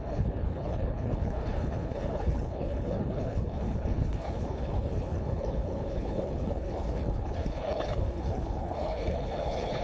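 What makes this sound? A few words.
wind noise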